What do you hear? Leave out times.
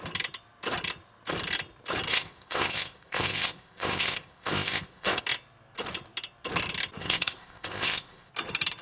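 Simson SR50 scooter being kick-started over and over.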